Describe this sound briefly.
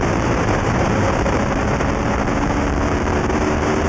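Sport motorcycle engine pulling hard through the gears.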